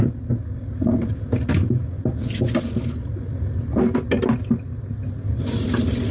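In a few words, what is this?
kitchen tap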